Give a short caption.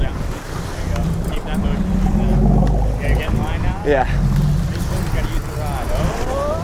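Wind buffeting the microphone over water rushing and splashing against a fishing boat's hull, a steady rumbling noise.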